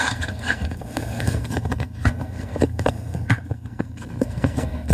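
A plastic CD jewel case and its paper booklet being handled: scattered sharp clicks and taps with soft rustling as the booklet is worked out of the case.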